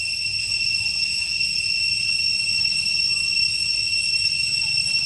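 Insects droning in a steady, high-pitched whine, over a low rumble.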